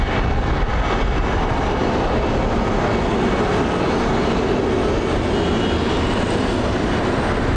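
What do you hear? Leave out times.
Airbus A350 airliner's Rolls-Royce Trent XWB turbofan engines running: continuous loud jet noise with a deep rumble.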